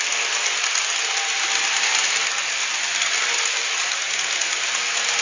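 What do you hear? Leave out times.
Seibu 30000 and 9000 series model electric trains running on the layout track.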